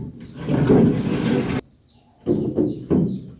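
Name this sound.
pigeon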